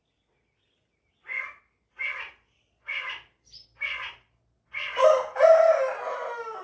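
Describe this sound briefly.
Bird calls.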